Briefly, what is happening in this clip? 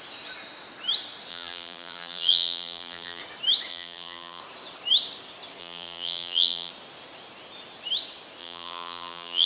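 Songbirds singing and chirping, with many short high chirps and quick falling notes repeating throughout.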